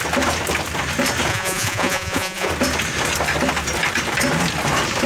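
Socket wrench tightening the bolt of a new poly-V belt tensioner on a VW AP engine: light, irregular metallic clicks of the tool working, over a steady low hum.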